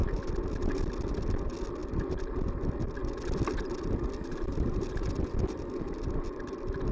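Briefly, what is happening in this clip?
Wind buffeting and road rumble on a bicycle-mounted camera while riding, with car engines running close behind.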